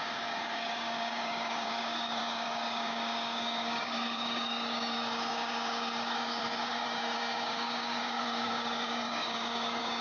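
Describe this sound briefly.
A couple of knocks.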